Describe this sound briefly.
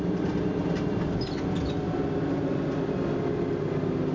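Diesel bus engine and drivetrain heard from inside the passenger saloon, working under way with long rising whines as it pulls.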